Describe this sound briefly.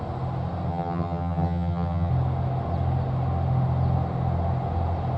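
A GV-E400 series diesel-electric railcar moving slowly toward the listener, its diesel engine giving a steady low drone that grows gradually louder as it comes closer.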